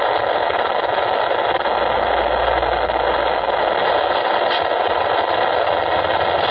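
Carbon Cub S2 RC airplane's electric motor and propeller running steadily in flight, heard as a steady hissing drone through the FPV audio feed played back on a monitor's speaker.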